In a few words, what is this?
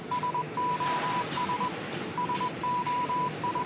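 Morse code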